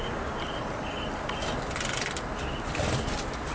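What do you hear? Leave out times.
A canary splashing in a plastic bird bath and fluttering its wings, in several short bursts of splashing and flapping. Short, high chirps from birds in the aviary repeat in between.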